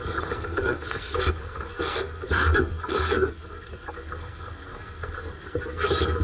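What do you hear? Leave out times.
A Laser sailing dinghy under way: irregular knocks and scrapes from the hull and fittings over a continuous low rumble and wash of noise.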